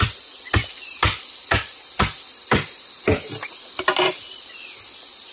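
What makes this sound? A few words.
tool strikes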